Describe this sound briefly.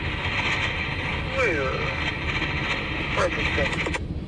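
Railroad radio transmission over a scanner: a hissing, static-filled channel with a faint crew voice calling a signal.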